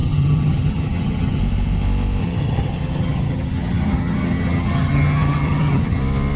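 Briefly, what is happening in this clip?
Ducati Multistrada Pikes Peak motorcycle under way, its engine and exhaust note rising and falling in pitch several times as the rider opens and closes the throttle and shifts. A steady rush of wind and road noise runs underneath.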